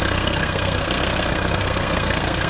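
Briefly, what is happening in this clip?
A 1947 Case VAC tractor's four-cylinder overhead-valve engine idling steadily, back running after decades dormant.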